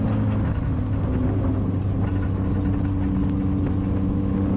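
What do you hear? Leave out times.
Four-cylinder race car engine heard from inside the cockpit under racing load, its pitch climbing and dropping again and again as the throttle comes on and off.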